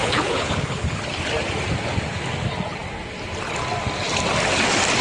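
Wind on the microphone over lapping, choppy sea water. Near the end a rising rush of splashing spray as the RC model outrigger boat's hull cuts through the water close by.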